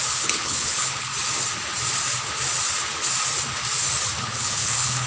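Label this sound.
spray can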